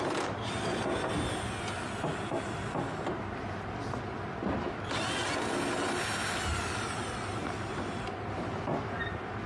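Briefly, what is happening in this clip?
Hand disassembly of a vacuum casting machine's sheet-metal housing: scattered clicks and knocks of a screwdriver and screws on the metal case.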